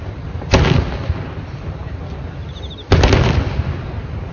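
Large aerial firework shells bursting: a loud boom about a second in and another, a quick double report, a little after three seconds, each rolling on with a long echo.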